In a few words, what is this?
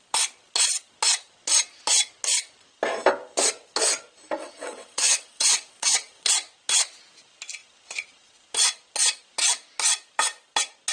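file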